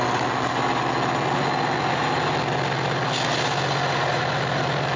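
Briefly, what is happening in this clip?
Metra F40PH diesel locomotive engine running at a steady speed, a constant low hum under a noisy rush.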